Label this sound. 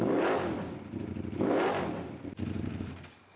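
motorcycle engine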